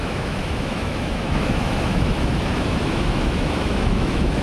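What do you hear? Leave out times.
Steady roar of a fast-flowing river.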